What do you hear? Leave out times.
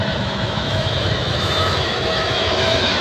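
Boeing 777-300ER's two GE90-115B turbofans on landing approach, passing low overhead.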